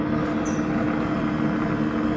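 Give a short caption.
Roborock S7 MaxV robot vacuum and its docking station running with a steady mechanical hum while the robot sits in the dock.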